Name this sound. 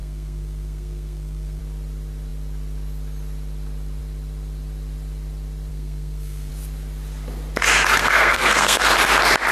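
applause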